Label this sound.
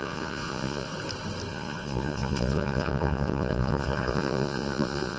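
scuba bubbles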